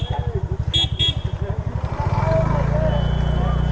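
TVS Ntorq 125 scooter's single-cylinder engine running at near-idle with a rapid, even pulse while the scooter creeps along at walking pace, then smoothing into a steady hum a little past halfway as the throttle opens. Two short high-pitched beeps about a second apart near the start.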